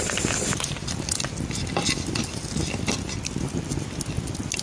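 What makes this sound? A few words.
crumbling yeast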